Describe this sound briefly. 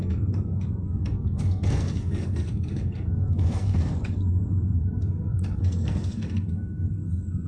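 Steady low rumble of a GAZelle Next minibus on the move, heard from inside the cabin: its Evotech 2755A engine, running on liquefied petroleum gas, together with road noise, with a few brief rushes of noise on top.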